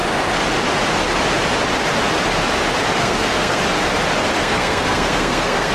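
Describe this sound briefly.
Waterfall pouring and splashing down a steep rock face: a steady, loud rushing of water.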